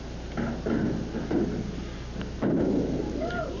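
A candlepin bowling ball crashing into the wooden pins: one sudden clatter about two and a half seconds in that dies away quickly.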